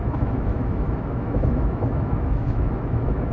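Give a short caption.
A steady low rumbling noise with a few faint clicks scattered through it.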